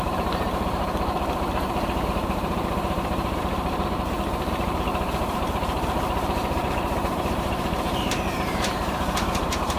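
Boat engine running steadily at a constant speed, with an even, rapid pulsing throb.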